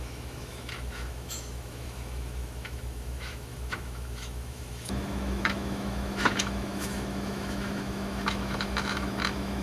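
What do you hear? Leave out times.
Light clicks and taps of metal tweezers and small plastic kit parts as plastic spreader bars are set into a plastic model hull, scattered irregularly.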